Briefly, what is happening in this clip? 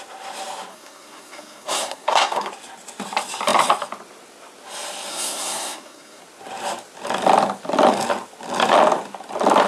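Plastic toy truck's chunky tyres rolling and rubbing on a hard tabletop as it is pushed back and forth by hand, in short irregular scraping strokes.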